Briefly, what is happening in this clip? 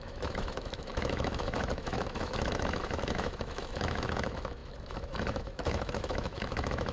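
Riding noise of a bicycle on city streets: a dense, continuous rattle of rapid clicks from the bike, over a low rumble of surrounding traffic.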